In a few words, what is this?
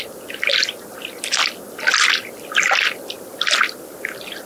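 lake waves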